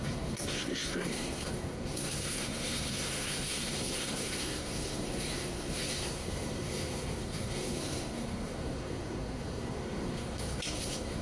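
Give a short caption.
Dry forest moss being rubbed and crumbled between the hands, a faint crackling rustle that comes in several spells.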